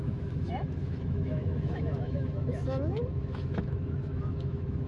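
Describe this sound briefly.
Steady low rumble of a vehicle's engine and road noise, heard from inside the moving vehicle, with indistinct voices in the background.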